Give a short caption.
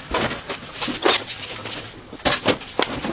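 Scattered knocks and clicks of hand tools and sheet-metal panels while a tumble dryer's casing is taken apart.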